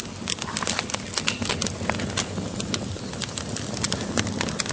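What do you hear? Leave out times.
Wood fire crackling steadily, with irregular sharp pops and snaps over a low hiss of burning embers; a few pops stand out louder than the rest.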